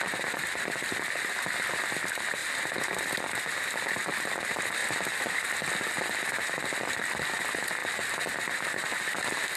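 Steady rain pattering, a dense spatter of drops close to the microphone.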